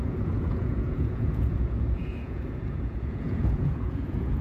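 A car driving along a road: the engine and tyres make a steady low rumble.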